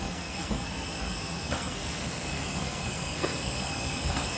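Cabin of a parked Airbus A321-231 airliner: steady rumble and hiss of the cabin air with several thin high whines, and a few faint clicks about two, three and a half and four and a half seconds in.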